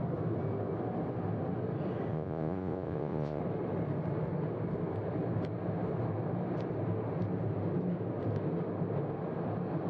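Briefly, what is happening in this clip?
Hitachi Rail tram running, heard from inside the passenger cabin: a steady rumble of wheels on rails. In the later part a series of falling whines comes from the electric traction drive as the tram slows.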